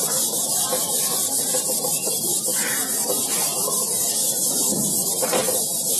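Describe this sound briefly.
Handheld whiteboard duster rubbing back and forth across a whiteboard.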